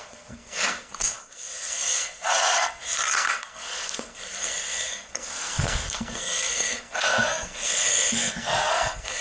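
Biting and chewing raw young cassava root: irregular crunching and mouth noises, with a sharp snap about a second in.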